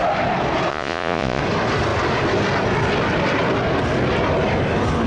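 A jet aircraft flying past low overhead, its engine noise loud and steady.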